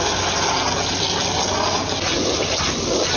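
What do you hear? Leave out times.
Jet of water from a hose spray wand splashing onto hanging towels and the wooden shed wall.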